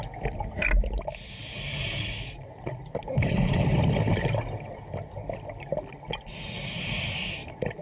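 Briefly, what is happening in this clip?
Scuba diver breathing through a regulator underwater.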